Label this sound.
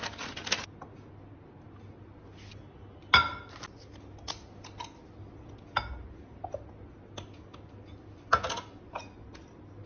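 spice canister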